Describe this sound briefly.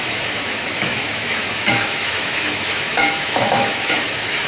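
Wooden spatula stirring and scraping a thick jaggery-and-coconut filling around a non-stick frying pan, with a soft steady sizzle underneath and several light knocks of the spatula against the pan.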